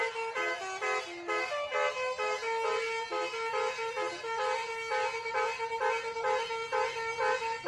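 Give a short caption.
A telolet Basuri horn from a miniature bus's sound module playing a tune.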